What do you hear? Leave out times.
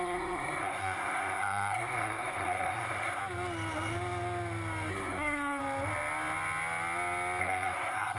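Silver Car S2 racing car's engine heard from inside the cockpit, driven hard: the revs climb.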